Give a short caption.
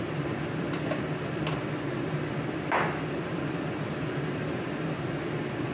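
Steady hum and hiss of a gas burner under a pan of water at the boil.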